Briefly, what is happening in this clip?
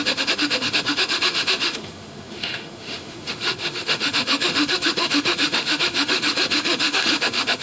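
Hand sawing with a long thin blade through the wooden equipment tray inside a fiberglass glider fuselage: rapid back-and-forth rasping strokes in several runs, with short pauses between them.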